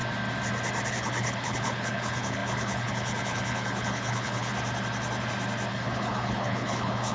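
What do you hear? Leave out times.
A Dixon Ticonderoga graphite pencil scratching across sketchbook paper in quick short strokes as fur is shaded in, over a steady low hum.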